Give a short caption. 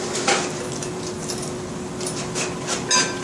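Noble macaw eating from a stainless steel bowl: irregular clicks and crunches of beak on food and metal.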